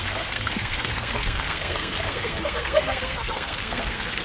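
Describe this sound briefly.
Fountain jets splashing steadily into a shallow pool. Low rumbles come and go underneath.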